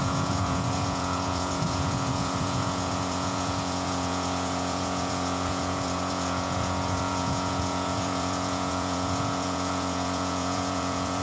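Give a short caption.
Air compressor for the spray gun running with a steady, unchanging hum.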